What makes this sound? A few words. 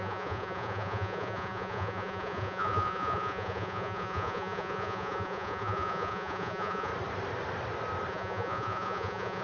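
reversing alarm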